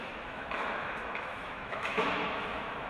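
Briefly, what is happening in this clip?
Ice hockey play in a rink: a few sharp knocks of stick and puck against the boards.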